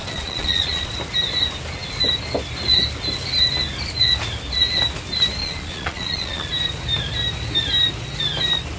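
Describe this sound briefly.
Many quail peeping continuously in short, high chirps, a dense overlapping chorus from the caged flock.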